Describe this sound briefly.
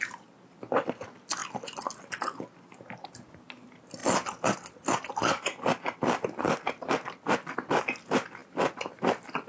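Close-miked mouth sounds of eating creamy fettuccine pasta with shrimp and broccoli: wet chewing full of small smacking clicks.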